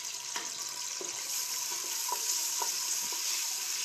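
Ginger and garlic paste sizzling in hot oil in a pressure cooker, stirred with a wooden spatula, with several short knocks of the spatula against the pot. The sizzle grows brighter about one and a half seconds in.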